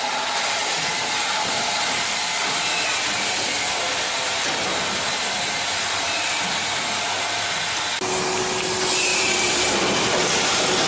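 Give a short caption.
Vacuum cleaner running, drawing debris out of the aircraft floor structure through a metal wand and hose.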